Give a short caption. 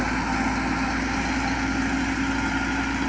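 Farm tractor engine running steadily while it drives a boom sprayer, a constant even hum.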